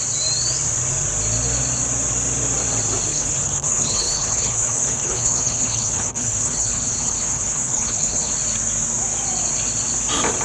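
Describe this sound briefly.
Steady high-pitched drone of insects.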